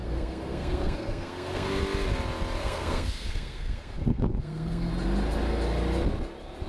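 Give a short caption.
Turbocharged Chevrolet Nova accelerating hard under boost.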